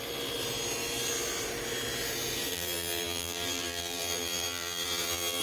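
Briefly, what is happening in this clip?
Table saw ripping a rough cedar shake board into a thin strip, the blade cutting steadily along the board as it is pushed through.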